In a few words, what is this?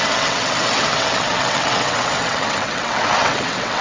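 truck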